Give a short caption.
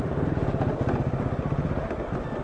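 TVS Apache RTR 200's single-cylinder engine running as the motorcycle is ridden slowly over rough ground.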